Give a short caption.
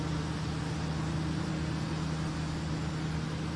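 ABA blown-film extrusion machine running: a steady mechanical drone of its motors and air-ring blower with a constant low hum.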